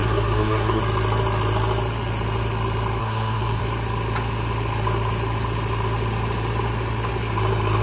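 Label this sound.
backhoe loader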